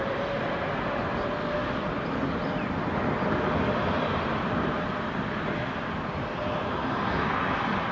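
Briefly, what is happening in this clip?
Boeing 787 airliner's turbofan engines at takeoff thrust during the takeoff roll.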